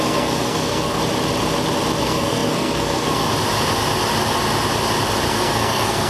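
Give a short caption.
Twin radial engines of a Grumman F7F Tigercat running on the runway, heard from outside as a low steady drone.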